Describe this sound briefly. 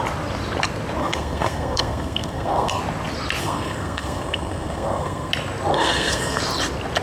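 A person chewing and eating a grilled chicken leg.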